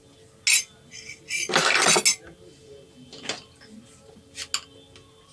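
Spoons clinking and clattering against bowls and dishes during hand mixing: a sharp clink about a second in, a longer clatter around two seconds, then a few lighter clinks.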